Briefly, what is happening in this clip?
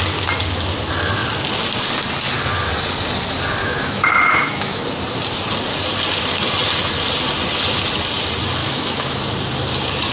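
Sliced shallots sizzling in hot ghee in a steel kadai, stirred with a spoon that scrapes and clinks against the pan now and then.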